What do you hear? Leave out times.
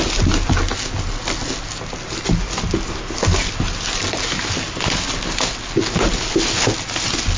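Clear plastic wrapping around a jersey crinkling and tearing as it is handled and opened, in irregular rustles with scattered sharper crackles.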